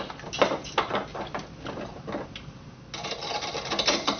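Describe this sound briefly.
Metal hardware being fitted and tightened: a soffit U-bolt goes around a steel service mast and its nuts are run on by hand against wood blocking. A few clicks come first.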